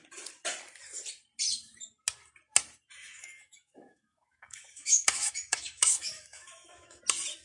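Close-up eating sounds: chewing and mouth noises, with several sharp clinks of a utensil against a dish.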